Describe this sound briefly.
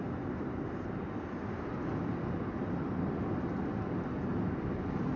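Steady road and engine rumble inside a moving vehicle's cabin while driving.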